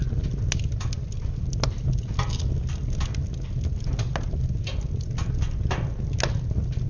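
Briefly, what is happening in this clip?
Wood fire in a fireplace crackling: irregular sharp pops and snaps over a steady low rumble, with a few louder pops standing out.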